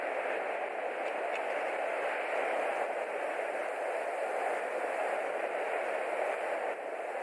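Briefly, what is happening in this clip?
Steady rain falling, an even hiss that keeps up throughout.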